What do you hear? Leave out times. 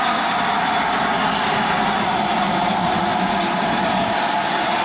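LMS Black Five steam locomotive 44767 standing at the platform with a loud, steady hiss of escaping steam.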